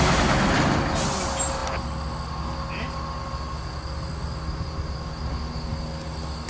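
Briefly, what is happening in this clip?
Heavy mobile crane's diesel engine running as it lifts a steel boat hull.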